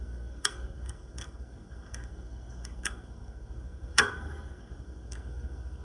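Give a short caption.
A lock pick and tension wrench working in a Medeco lock cylinder.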